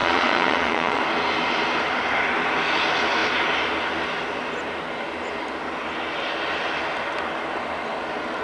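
Boeing 787-8 airliner's jet engines running at low power as it rolls slowly along the runway. A steady jet roar with a faint whine, easing a little midway and building again near the end.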